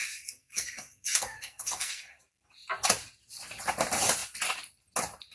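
Young monkeys wrestling and scrambling on a woven plastic mat: irregular short rustling scuffs of hands and feet on the mat, several a second with gaps between them, loudest a little past the middle.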